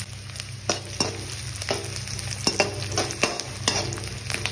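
Sliced onions sizzling in mustard oil in a kadai while a spatula stirs them, scraping and knocking against the pan at irregular moments; the onions are being fried until lightly browned. A steady low hum runs underneath.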